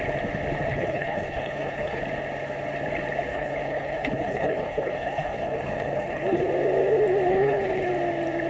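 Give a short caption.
Underwater sound of an indoor swimming pool picked up by a submerged action camera: a steady machine hum with several fixed tones carried through the water, over muffled splashing and gurgling from a child kicking nearby.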